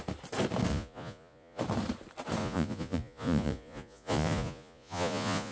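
Irregular crunching and rustling noises in short bursts, the longest two near the end.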